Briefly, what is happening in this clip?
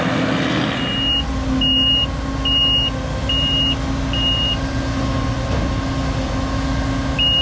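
Heavy vehicles passing on a road.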